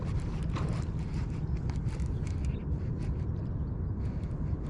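Shimano Curado baitcasting reel being cranked while fighting a hooked bass, its gears giving quick, irregular clicking over a steady low rumble.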